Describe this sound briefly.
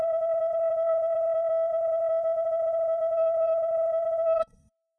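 Steady line-up reference tone recorded with the colour bars at the head of an analogue videotape.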